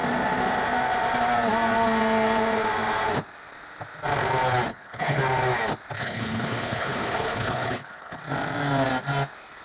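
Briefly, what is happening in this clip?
Makita M9502R angle grinder with a thick disc cutting through steel angle iron.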